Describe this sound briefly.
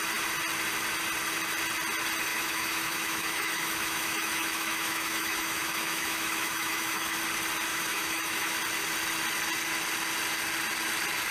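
Small electric motor-driven cutter on a rose engine lathe running steadily with a constant hum.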